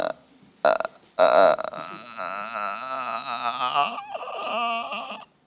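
A man laughing in throaty pulses, broken off by short silences about half a second in, then resuming more quietly for a few seconds.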